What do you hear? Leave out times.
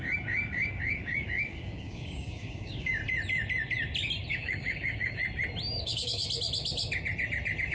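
Dawn chorus of several songbirds singing at once: overlapping rapid trills and fast series of repeated chirps, one after another, over a steady low hum.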